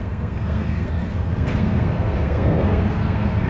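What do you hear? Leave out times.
Steady low rumble and rattle of a commuter electric train running at speed, heard from inside the passenger car.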